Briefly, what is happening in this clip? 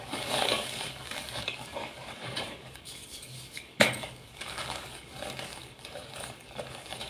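Hands crushing and crumbling dyed gym chalk blocks into loose chalk powder: dry, irregular crunching with frequent sharp snaps as chunks break apart.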